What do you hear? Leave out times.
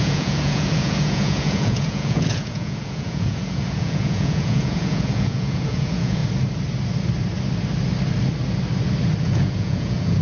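The Cessna 402C's twin turbocharged Continental six-cylinder piston engines and propellers droning steadily inside the cockpit during landing.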